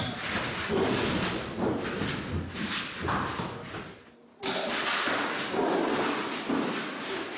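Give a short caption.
A person laughs briefly amid noisy movement echoing in a concrete animal pen.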